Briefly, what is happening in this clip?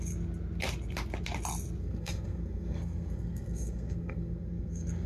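An animal tearing at a soccer ball.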